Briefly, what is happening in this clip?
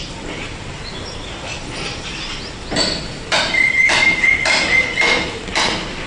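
Dough rounds deep-frying in oil on a low flame, a faint steady sizzle.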